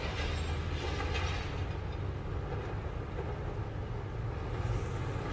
Ln., Sec., Roosevelt Rd. - At the construction site next to the park
At the construction site next to the park, traffic sound, Construction noise
Zoom H4n + Rode NT4
Zhongzheng District, Taipei City, Taiwan